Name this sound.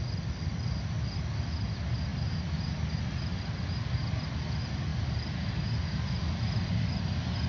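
jet airliner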